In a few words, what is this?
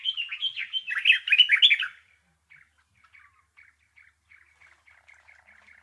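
songbird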